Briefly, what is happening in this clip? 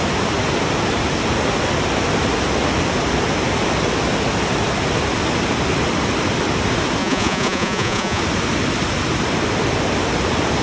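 Waterfall and whitewater creek rushing over rock: a steady, even noise that holds unchanged throughout.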